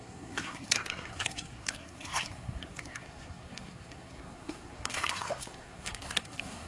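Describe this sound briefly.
Hands sloshing and squelching through shallow muddy water, with irregular small splashes and spatters as they grope in the mud for small fish.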